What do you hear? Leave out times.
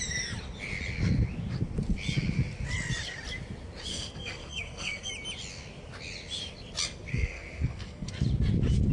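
A flock of gulls calling again and again as they circle low overhead, with occasional low rumbles.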